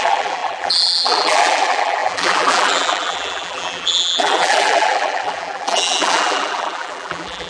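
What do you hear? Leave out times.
A squash rally.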